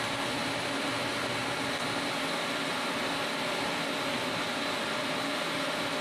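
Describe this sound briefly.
TIG welding arc from an Everlast 255EXT on thin steel plate, run at full pedal, about 135 amps.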